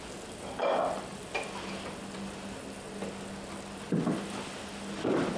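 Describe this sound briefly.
Food frying in a pan with a soft, steady sizzle, broken by a few short clinks of kitchen utensils and dishes.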